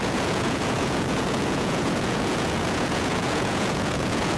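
Helicopter in flight, heard from aboard: a loud, steady rush of engine and rotor noise.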